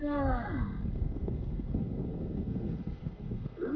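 Wind rumbling steadily on the phone's microphone at the water's edge, with a drawn-out, pitch-bending voice for about the first second and again just before the end.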